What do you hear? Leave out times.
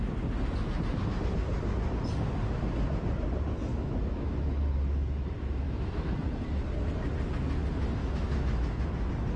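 Autorack cars of a CPKC freight train rolling past close by, their steel wheels making a steady, unbroken rolling noise on the rails.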